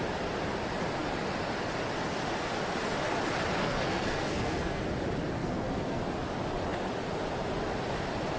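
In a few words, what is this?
water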